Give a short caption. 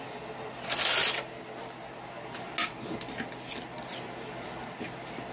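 A hand mixing cornbread batter of cornmeal, flour, egg and milk in a bowl: quiet rubbing and handling sounds.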